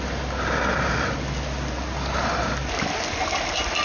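Small stream trickling faintly over rocks: a soft, steady water hiss, with a few faint clicks near the end.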